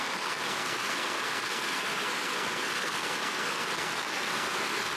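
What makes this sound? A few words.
rain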